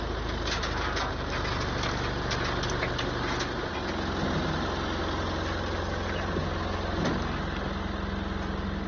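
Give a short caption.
Backhoe engine running steadily at idle.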